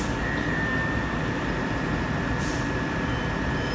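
Southern Class 377 Electrostar electric multiple unit running, a steady rumble under a held high-pitched tone. Two short hisses come through, one near the start and one about two and a half seconds in.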